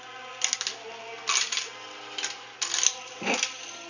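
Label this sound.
marble run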